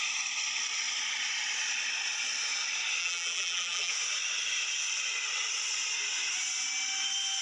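Steam locomotive hissing steam in a steady, even rush as it passes close by; a faint steady tone joins near the end.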